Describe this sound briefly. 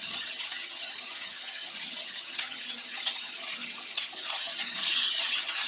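Sliced onions sizzling in hot coconut oil in a nonstick frying pan.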